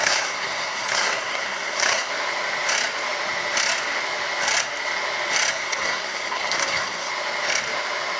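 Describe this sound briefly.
Slitting saw on a Wells Index vertical milling machine cutting a screwdriver slot into a screw head under cutting oil, over the steady whine of the running mill.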